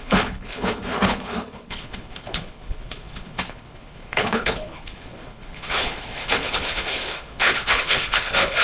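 Steel shovel scraping and scooping wet concrete mix in a plastic tote, in a series of rough scrapes that come quick and close together near the end.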